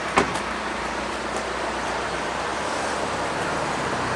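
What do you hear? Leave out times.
Street traffic: cars passing at moderate level.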